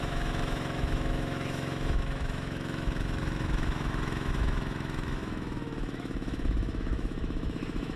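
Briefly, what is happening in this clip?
Kubota two-wheel walking tractor's single-cylinder diesel engine running hard under load, pulling a trailer of rice sacks through mud.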